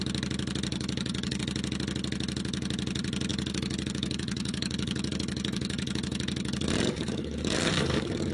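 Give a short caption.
2015 Indian Scout's V-twin engine, fitted with a Samson Cannon slip-on exhaust with the baffles out, cold-started.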